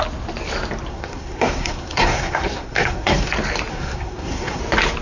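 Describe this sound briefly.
Wooden spatula stirring chicken, cashews and vegetables through a thick sauce in a wok.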